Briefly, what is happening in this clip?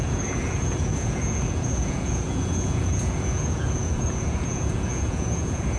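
Night insects, crickets or similar, trilling steadily in a continuous high tone, over a low steady rumble.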